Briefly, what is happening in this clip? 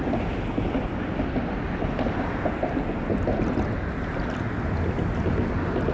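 Wind buffeting the microphone, a steady low rumbling noise with a few faint ticks.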